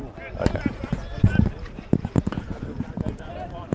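Field hockey play on an artificial turf pitch: irregular sharp knocks of hockey sticks striking the ball, the loudest about one and a half seconds in, with faint shouts from players on the pitch.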